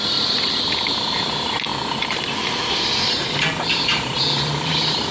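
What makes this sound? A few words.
cicada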